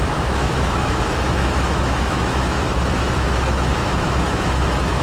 Sound effects > Objects / House appliances
Floor Fan (loop)
A small floor fan recorded from behind with stereo Clippy EM272 mics into a Zoom H1n. Cut and processed to loop perfectly.
ac, air, ambient, blow, box, circulator, clippy, drum, duct, em272, fan, h1n, home, house, loop, noise, pedestal, room, seamless, stand, stationary, texture, zoom